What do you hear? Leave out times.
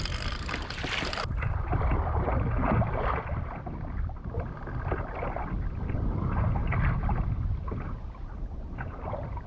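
Water sloshing and slapping against a kayak's plastic hull in an ocean swell, with wind buffeting the microphone.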